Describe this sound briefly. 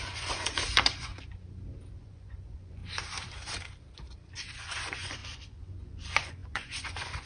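Sheets of printed craft paper being handled: rustling and sliding on and off.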